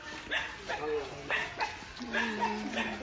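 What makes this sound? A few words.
voice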